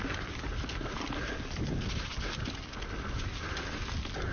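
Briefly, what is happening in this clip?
Mountain bike riding down a dry, leaf-covered dirt trail: a continuous rough rumble of tyres over the ground with many small clicks and rattles from the bike over bumps.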